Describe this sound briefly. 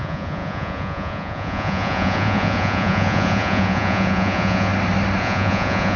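Diesel engines of a Versatile tractor pulling a potato harvester and a potato truck running alongside, a steady mechanical drone.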